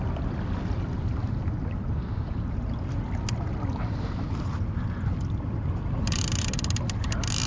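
Wind rumbling on the microphone on an open boat. About six seconds in, a louder hiss with a few crackles joins it.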